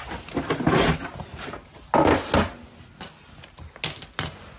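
Small metal parts of a brake line lock being handled on a concrete floor: an aluminium solenoid and brass fittings knock and click against the floor, with rustling in between. The two loudest knocks come close together about two seconds in.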